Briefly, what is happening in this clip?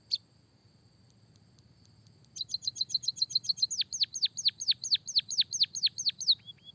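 White-headed munia singing.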